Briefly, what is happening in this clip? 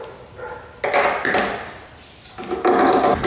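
Hands and tools working at a 2016 Yamaha R6's front brake caliper, handling the safety wire through the pad pins: four or five short bursts of scraping and clicking.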